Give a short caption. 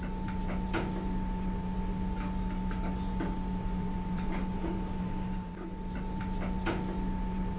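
Steady hum of factory machinery, a low drone with a fainter high tone above it, with scattered light clicks and knocks.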